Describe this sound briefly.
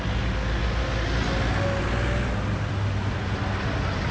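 Vintage Massey Ferguson tractors driving past one after another, their engines running steady and low, louder each time one passes close.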